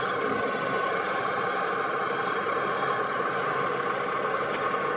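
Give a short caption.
Metal lathe running with a steady gear whine while the tool takes a cut on a metal part held in a collet chuck.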